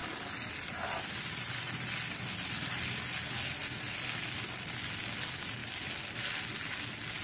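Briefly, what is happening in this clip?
Fusilli pasta and vegetables sizzling steadily in a hot black kadai while being stirred with a steel spoon, with light scraping against the pan.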